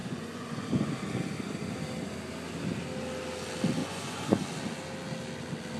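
Wheel loader's diesel engine running as it drives over loose sand, with an on-and-off steady whine and a few sharp knocks in the second half.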